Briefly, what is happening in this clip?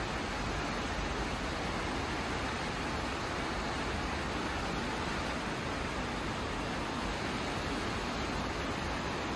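A stream in flood after heavy rain: fast brown floodwater rushing steadily past concrete viaduct pillars, a loud, even, unbroken sound of running water.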